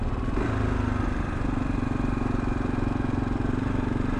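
Kawasaki KLR 650's single-cylinder engine running as the bike is ridden on a dirt trail, settling into a steady note from about half a second in.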